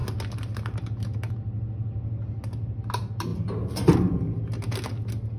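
Rapid irregular clicking and crinkling of a plastic bag being fitted and held against the steel chute of a powder weighing-and-filling machine, pausing briefly midway. A steady low hum runs underneath.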